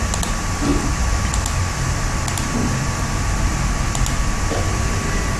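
A few faint computer mouse clicks, about four spread over several seconds, some as quick double clicks of press and release, over a low steady background hiss.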